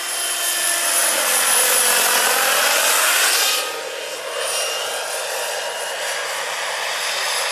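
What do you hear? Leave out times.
Scale model Eurocopter EC-120 helicopter powered by a Jakadofsky Pro 6000 model turbine in flight, a steady high turbine whine under the rotor noise.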